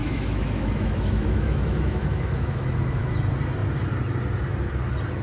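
Steady low rumble, even and unbroken throughout.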